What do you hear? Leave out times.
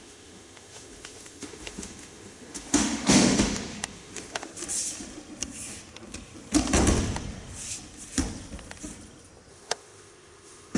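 Aikido ukes being thrown and taking breakfalls on tatami mats.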